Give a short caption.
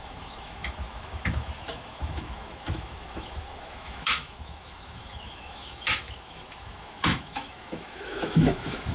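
A few sharp clicks and knocks from handling a flintlock rifle at a wooden bench.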